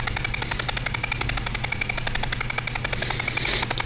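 Audio scrubbing in a video editor: the recorded track of the duck footage played back a frame at a time at extreme slow motion, heard as a faint, rapid, even stutter of about a dozen pulses a second, like a motorboat.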